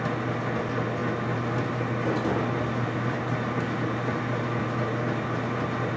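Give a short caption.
A laundry machine running with a steady, even mechanical hum.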